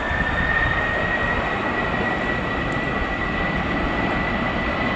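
Boeing 737-800's CFM56 jet engines at high thrust as it starts down the runway: a steady roar with a high fan whine that creeps up slightly in pitch and then holds.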